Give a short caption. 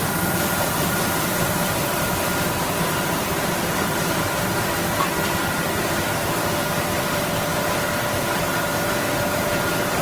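Van Dam 520 six-colour round cup printing machine running: a steady mechanical whir with a few steady high whining tones over it.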